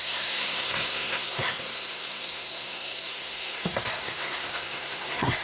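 Water poured into a hot frying pan of sautéed mushrooms, flashing to steam with a sudden loud hiss and sizzle that slowly dies down: the pan being deglazed to lift the browned bits. Metal tongs click against the pan several times, loudest twice near the end.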